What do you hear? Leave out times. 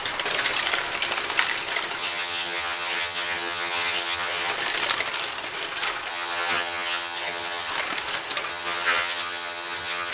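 Lego Great Ball Contraption modules running together: a steady clatter of small plastic Lego balls rolling, dropping and knocking through plastic mechanisms, over a steady whine of small Lego motors and gears.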